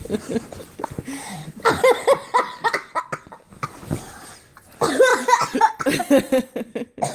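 A child laughing hard in four breathless bursts with short pauses between them.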